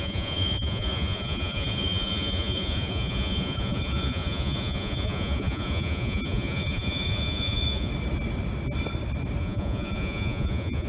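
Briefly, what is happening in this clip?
Freight train of hopper wagons rolling past, a steady rumble of wheels on rail with several high, steady squealing tones from the wheels.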